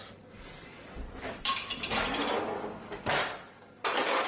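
A kitchen drawer pulled open, a knock, then cutlery clattering as a hand rummages through the cutlery drawer.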